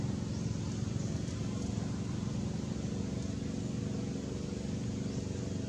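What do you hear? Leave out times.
Steady low engine hum, as of a motor vehicle running at idle, continuous and unchanging, with faint high ticks above it.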